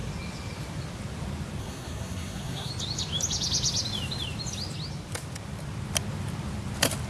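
Steady low rush of water from a small runoff waterfall, with a bird's quick series of high chirps and short gliding notes about halfway through, and three sharp clicks near the end.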